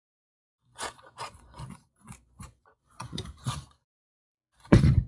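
Scissors snipping through a coarse blue fibre filter pad, about a dozen short irregular cuts over three seconds, then a louder thump and rustle about four and a half seconds in.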